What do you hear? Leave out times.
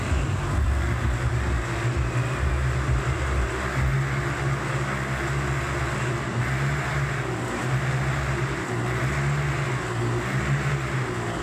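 Several motorcycles riding continuously inside a steel mesh globe of death, the engines' noise swelling and fading as they circle.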